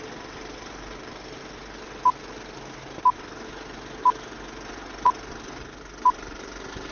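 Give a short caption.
Film-leader countdown effect.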